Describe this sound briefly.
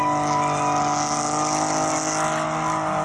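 Car doing donuts on asphalt.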